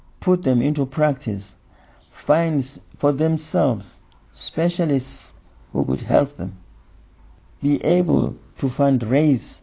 Emerald Hill, Harare, Zimbabwe - Mavis Moyo Development Through Radio…
… Mavis takes us through her story as a rural woman entering broadcasting profession. Her passion for the development of rural women made her the driving force of the Development Through Radio project in the 1980s; and this is what she describes for us here…
Mavis Moyo, veteran broadcaster with ZBC Radio 4, founding member of Federation of African Media Women Zimbabwe (FAMWZ).
18 September, ~11:00